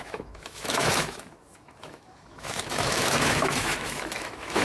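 Homemade compost being broken up and worked over in a pot: a couple of short crumbly rustles, then from about three seconds in a continuous rustling and scraping of loose soil.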